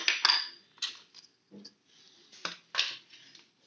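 Household items being moved and set down: a run of irregular knocks and clinks, some with a short metallic ring, like pots and utensils being handled.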